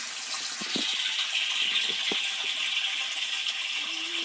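Water from a pump's delivery pipe pouring and splashing into a water tank, a steady hiss that grows brighter about one and a half seconds in. The tank is nearly full, just before the float switch shuts the pump motor off.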